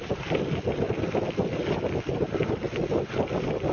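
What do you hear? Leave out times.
Recumbent quad cycle rolling over a loose gravel road: tyres crackling over stones with the frame rattling, and wind on the microphone.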